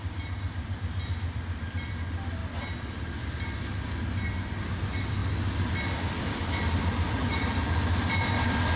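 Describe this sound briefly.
A diesel freight locomotive horn sounds a short blast.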